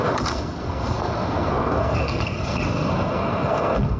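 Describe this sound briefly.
Stunt scooter wheels rolling over a concrete skatepark floor, a steady rumble.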